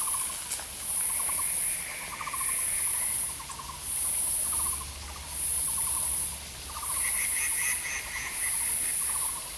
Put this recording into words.
Several kinds of birds sounded, Zoom H2n MS+XY